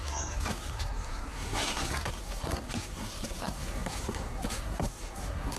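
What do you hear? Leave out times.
Gloved hand scooping and spreading compost over perlite in a plastic bin: irregular crunching and rustling of the soil mix, over a steady low background rumble.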